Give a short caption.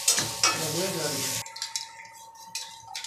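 Food sizzling in a steel kadai on a gas stove.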